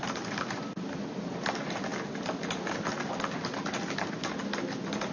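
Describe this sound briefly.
Typing on a computer keyboard: quiet, irregular runs of key clicks with short breaks between them.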